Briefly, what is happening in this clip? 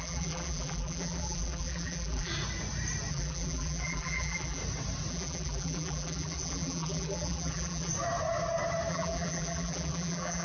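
Outdoor ambience under a steady high-pitched insect drone, with scattered short bird-like calls and a low background rumble.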